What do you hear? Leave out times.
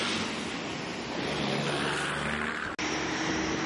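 Semi trucks driving past with diesel engines running and air horns sounding in repeated blasts, some held tones sliding in pitch. The sound changes abruptly several times where the recording cuts between passing trucks.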